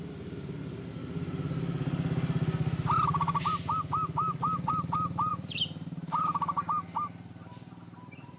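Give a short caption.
Zebra dove cooing in rapid staccato runs of short, evenly spaced notes.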